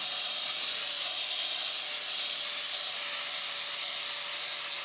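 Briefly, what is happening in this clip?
Angle grinder running steadily with its disc pressed on the face of a steel C-purlin cutting blade: a steady motor whine under a continuous abrasive hiss. The blade is being ground level because it was jamming in use.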